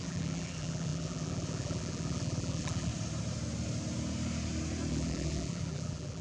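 Low, steady hum of a vehicle engine, growing louder through the middle and dropping away about five and a half seconds in. A single sharp click sounds about two and a half seconds in.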